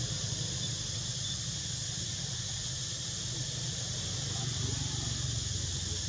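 Steady insect chorus: an even high-pitched buzzing that does not change, over a low steady hum.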